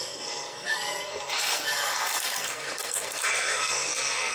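O gauge Lionel model freight train running past on three-rail track, its wheels and motor making a steady running noise with a few brief louder surges.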